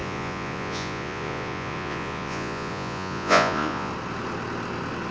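Backhoe loader's engine idling steadily, with one short, sharp loud sound about three and a half seconds in.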